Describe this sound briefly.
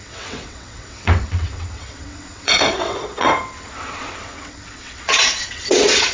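Kitchen dishes and utensils clattering and clinking in several separate bursts as they are handled on the counter.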